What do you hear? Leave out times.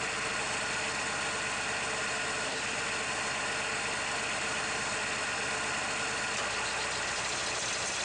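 Ford Transit van's diesel engine running at idle, cold, having just caught after a hard start with cranking trouble.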